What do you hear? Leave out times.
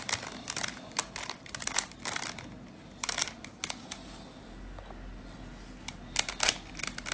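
Plastic Bermuda Uranus twisty-puzzle cube being turned by hand: a rapid, irregular run of clicks and clacks as its faces are rotated through a move sequence.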